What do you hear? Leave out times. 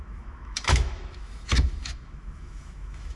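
Scattered plastic clicks and rattles as a clock spring and its wiring connectors are unclipped and worked out of a Jeep TJ steering column by hand.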